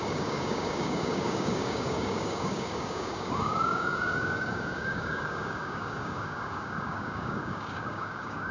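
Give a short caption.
Electric multiple-unit train running through the station.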